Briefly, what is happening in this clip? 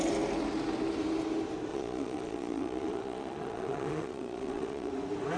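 Classic Formula One race engines running in the pit lane, blipping the throttle over and over.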